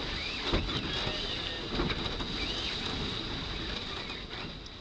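Wind buffeting the microphone over the rush and slap of choppy water alongside a sailing yacht under way, a steady noise that starts to fade near the end.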